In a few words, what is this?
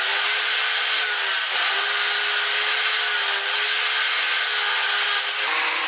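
table saw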